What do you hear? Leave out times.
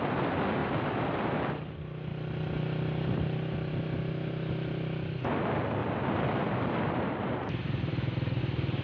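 Loud, steady rushing roar of wind on the microphone and fast-flowing floodwater.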